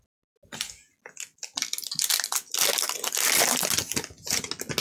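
Foil wrapper of a Panini Donruss basketball card pack crinkling as it is handled and torn open. The crinkling starts about two seconds in after a few light clicks, and is loudest in the middle.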